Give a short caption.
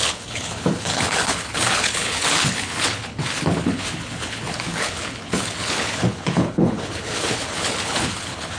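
Plastic shrink wrap crinkling and tearing as it is pulled off a cardboard model-kit box, with a few sharp knocks from the box being handled.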